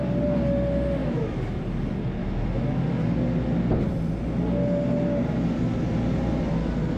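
Large wheel loader at work: its diesel engine runs steadily under load, with a whine that holds, drops away about a second in and rises again around four to five seconds in.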